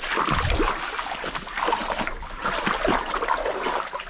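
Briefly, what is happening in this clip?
Booted feet wading slowly through a shallow stream.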